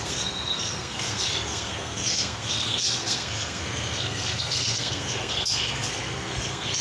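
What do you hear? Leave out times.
A flock of budgerigars chattering and chirping: many short, high calls overlap without a break, and a few louder squawks stand out.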